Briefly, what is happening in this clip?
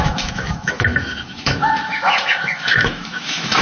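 A flock of young mulard ducks peeping and calling in short, scattered calls.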